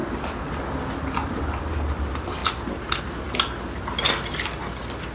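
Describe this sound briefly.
Eating at a table: wooden chopsticks and a wooden spoon clicking against ceramic bowls and plates at irregular intervals, with chewing between the clicks.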